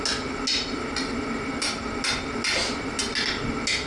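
Blacksmith's hammer striking red-hot iron on an anvil in a quick, uneven series of ringing blows, about two a second. The thin bar is being folded over and over to build up the nose of a forged lock bolt.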